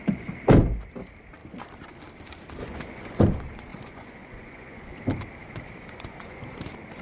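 Three dull thumps around a parked car, the loudest about half a second in and the others near the middle and a little after, with light clicks and scuffs between them over a steady faint high hum.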